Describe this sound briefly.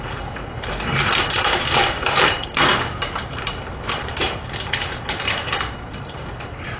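Plastic packaging of frozen dumplings crinkling and crackling as it is handled.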